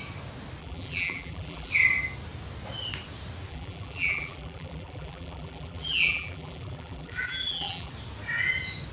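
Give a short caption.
Recorded cat meows played back from a cat-calls video.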